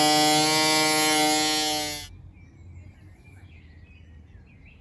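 Handheld electric cutting tool running with a steady high whine as it cuts through the van's sheet-metal body panel, stopping abruptly about two seconds in. Faint birdsong follows.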